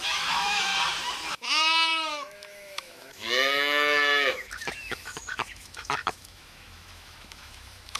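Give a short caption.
Lambs bleating, several long wavering calls one after another.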